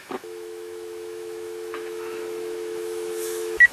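Telephone handset: a click, then a steady dial tone of two held tones for about three and a half seconds, a sign the call has been hung up. A short high beep cuts it off near the end.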